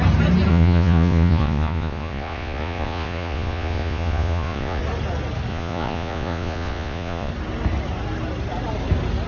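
Busy city street ambience: passers-by talking around the microphone over the low rumble of road traffic, heaviest in the first few seconds. Two brief knocks stand out in the second half.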